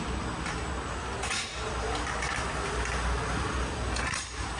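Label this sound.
knocks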